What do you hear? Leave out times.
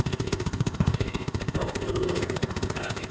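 Small fishing boat's engine running steadily at constant speed, with a rapid, even firing beat.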